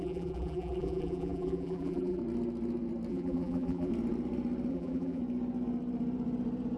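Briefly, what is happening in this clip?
The race-prepared four-cylinder engine of a 1969 BMW 2002 idling steadily.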